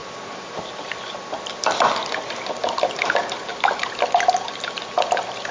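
Wire whisk beating eggs and caramel ice cream topping in a glass mixing bowl: faint, quick, irregular clicks of the whisk against the glass with wet liquid sounds, starting about one and a half seconds in.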